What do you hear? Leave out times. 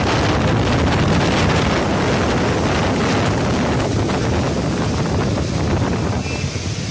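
Steady loud rushing noise of wind buffeting a phone microphone on a moving motorbike, mixed with the roar of a large waterfall.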